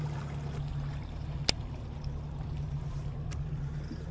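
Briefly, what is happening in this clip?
60 hp outboard motor running at low trolling speed, a steady low hum. A few sharp knocks and clicks of handled gear in the boat.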